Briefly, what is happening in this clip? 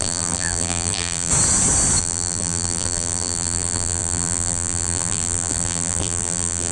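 Japanese fūrin wind chimes tinkling now and then as the breeze moves them.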